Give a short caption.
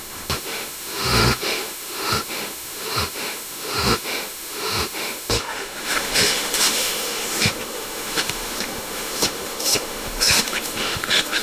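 An Old English Sheepdog's small noises: panting and huffing breaths and snuffles.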